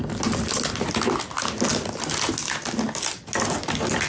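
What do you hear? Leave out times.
Hands sliding and flipping through a stack of Pokémon trading cards, a run of irregular soft scrapes and clicks as one card is slid over the next.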